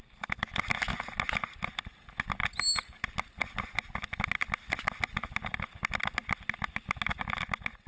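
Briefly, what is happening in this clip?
Mountain bike clattering and rattling over a rough dirt trail, with constant quick knocks from the bike and its mounted camera, tyre noise and wind on the microphone.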